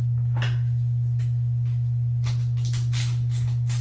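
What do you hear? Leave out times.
A steady low hum, the loudest thing throughout.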